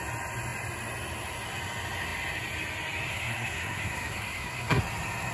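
Model diesel locomotive running along the layout track: a steady low hum with a single sharp click about four and a half seconds in.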